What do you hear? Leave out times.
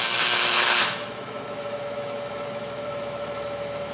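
MIG welder running a weld on a steel truck frame, tacking in a C-notch.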